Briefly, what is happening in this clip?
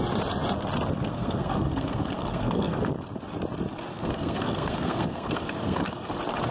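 Electric bike's tyres rolling and crunching over a gravel road, with gusts of wind buffeting the microphone.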